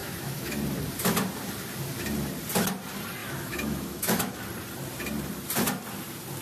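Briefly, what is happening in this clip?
Automatic napkin packing machine running.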